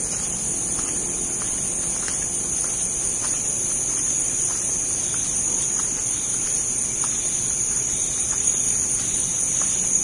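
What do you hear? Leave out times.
Crickets chirring at night in a steady, high-pitched chorus with a fast, even pulse.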